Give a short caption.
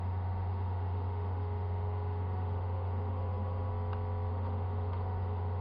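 Steady electrical mains hum.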